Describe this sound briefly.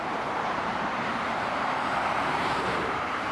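Steady motorway traffic passing: tyre noise and the engines of cars, a coach and heavy lorries.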